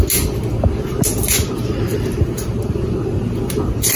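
A few short clicks and scrapes of kitchen handling during food preparation, over a low steady hum.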